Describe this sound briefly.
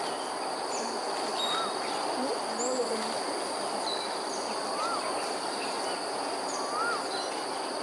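Birds calling.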